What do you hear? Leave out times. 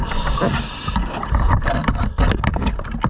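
Scuba diver's regulator breathing underwater.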